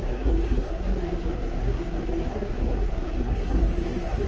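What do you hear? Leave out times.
Metro train running between stations, heard from inside the passenger car: a steady, loud rumble of wheels and running gear.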